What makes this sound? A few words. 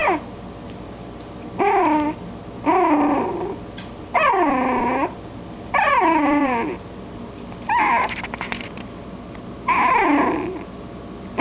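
puppy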